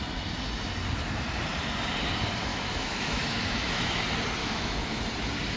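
Outdoor city traffic noise: a steady low rumble with a broad hiss that swells about two seconds in and eases off near the end, like a vehicle passing.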